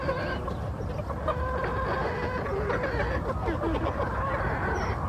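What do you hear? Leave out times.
A flock of brown leghorn chickens clucking and calling, many short overlapping calls throughout.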